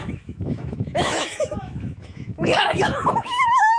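Excited children's voices in bursts of squealing and laughing-like cries, high and wavering, the loudest near the end.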